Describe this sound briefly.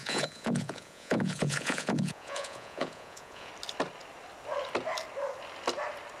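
Chopping blows of a hand tool biting into the wood of a log being hollowed out into a dugout canoe.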